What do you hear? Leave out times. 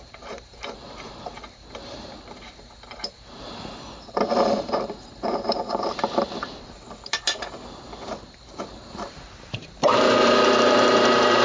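Milling machine spindle running a drill bit in a chuck, drilling bolt holes in an aluminium gearbox casting.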